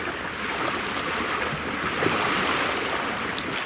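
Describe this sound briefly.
Small waves lapping steadily on a lake shore, an even wash of water.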